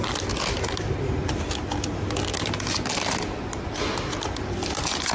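Filled plastic-film bags of powder crinkling and clicking as they are handled and set down on a bench scale, with a louder rustle about three seconds in. A steady low hum runs underneath.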